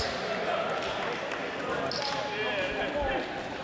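Rubber dodgeballs bouncing and hitting the hardwood floor of a large gym, with a sharp impact and thud right at the start and another thud about three seconds in, over faint players' voices.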